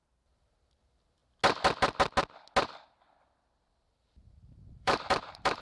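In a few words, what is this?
pistol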